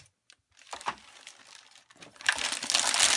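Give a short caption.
A few light knocks and rustles of a cardboard box being handled.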